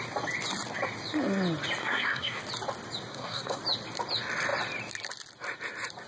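Chickens clucking off and on in short calls, with a few faint high chirps.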